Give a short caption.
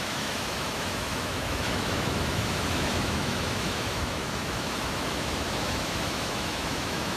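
Small sea waves breaking and washing over rocks at the shoreline.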